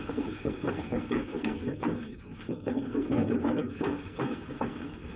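Wooden spatula stirring and sautéing chopped spinach in a stainless steel kadai, with irregular scrapes and light knocks against the pan several times a second.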